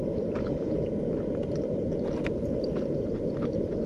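Soft, scattered ticks of someone chewing a rice ball, over a steady low rumble.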